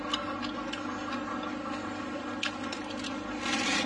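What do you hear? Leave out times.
Close-up eating sounds: a run of wet mouth clicks and smacks as rice, pork ribs and greens are chewed.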